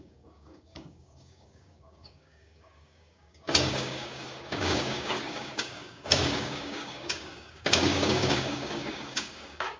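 Homemade lathe running with its three-jaw chuck spinning, a loud rushing, rattling machine noise that swells and falls several times for about six seconds and then stops. Before it starts, faint clicks as the tapered shank is set in the chuck jaws by hand.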